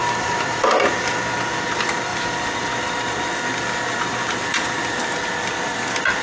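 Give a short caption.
Vertical Omega masticating slow juicer running with a steady motor hum as leftover pulp is fed through it, with sharp cracks and clicks now and then.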